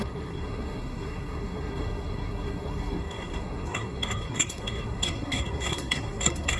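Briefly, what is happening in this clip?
Stick (shielded metal arc) welding.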